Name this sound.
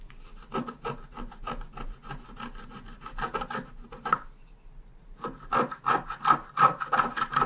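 scratch stylus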